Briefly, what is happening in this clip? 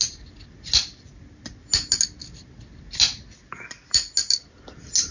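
Evolved EDC Rev prototype button-lock folding knives flicked open and closed again and again.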